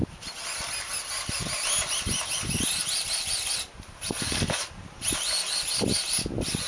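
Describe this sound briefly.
Small sumo robot's electric gear motors whining as it drives and turns, cutting out and starting again several times, with knocks and scraping from its plow blade pushing snow across the paving tiles.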